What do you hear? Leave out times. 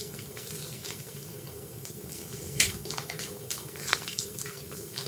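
Hands lathering a Dove soap bar into thick foam: faint, irregular wet squishing and crackling of the lather, over a low steady hum.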